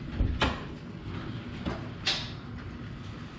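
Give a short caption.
Sectional overhead garage door opening on its electric opener.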